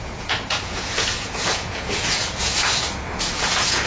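Loose sheets of paper rustling as pages are handled and turned over, a string of short soft rustles with the strongest a little before three seconds in.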